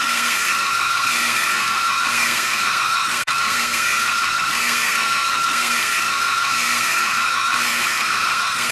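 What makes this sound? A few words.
alarm tone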